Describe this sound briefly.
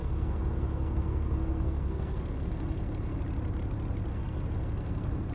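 Steady engine and road rumble heard from inside a moving coach bus.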